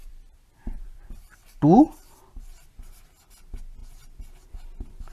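Felt-tip marker writing words on a white board, in short irregular strokes.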